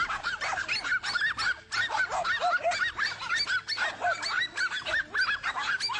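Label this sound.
dog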